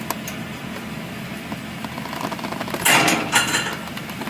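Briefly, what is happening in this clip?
Vehicle engine idling steadily, heard from inside the cab. A few short, loud knocks or clatters come over it.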